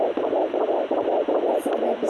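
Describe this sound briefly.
Fetal heartbeat at about 12 weeks of pregnancy, heard through a 3 MHz pocket fetal Doppler's speaker: a fast, even whooshing pulse at about 160 beats a minute.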